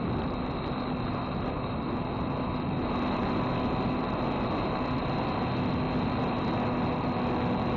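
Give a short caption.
Small RC foam airplane's motor and propeller buzzing steadily at a few fixed pitches under a heavy rush of wind noise, picked up by a camera mounted on the plane.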